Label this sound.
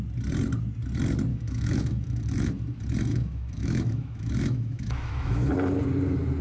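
car engine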